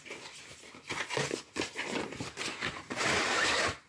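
A cardboard paint-by-number kit box being opened by hand: small taps and handling noises, then a rub of under a second near the end as the lid slides off the base.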